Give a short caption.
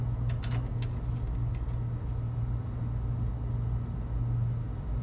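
A vehicle engine running steadily as a low drone, with scattered light clicks and knocks over it.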